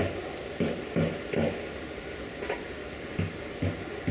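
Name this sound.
dog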